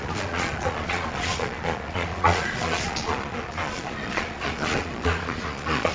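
Rottweiler panting in a quick run of breaths while play-wrestling, with scuffles and a few knocks, over a steady low hum.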